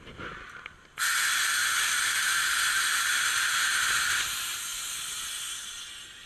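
Steam hissing loudly in the cab of Puffing Billy's NA-class narrow-gauge steam locomotive 14A. It starts suddenly about a second in, drops to a lower level about three seconds later, and dies away near the end.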